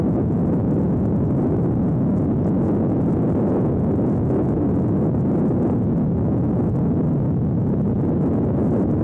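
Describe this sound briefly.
Steady wind noise buffeting the microphone: a constant rumbling rush with no distinct events.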